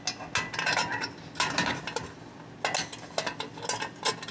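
Irregular light metallic clinks and rattles of steel concrete anchors being handled and pushed through the holes of a stainless steel bowl mount.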